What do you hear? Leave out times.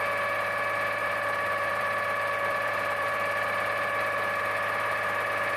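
Coiled tubing unit's hydraulic system running steadily under pressure: an even machine whine of several steady tones over a low hum, with no change in pitch, while the P14 pump's differential pressure is being set.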